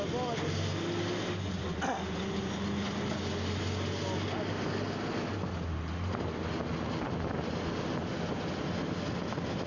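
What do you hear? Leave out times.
Small motorcycle engine running steadily under way, with wind rushing over the microphone.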